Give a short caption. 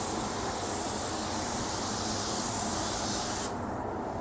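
Gravity-feed automotive paint spray gun spraying a coat of paint onto a car fender.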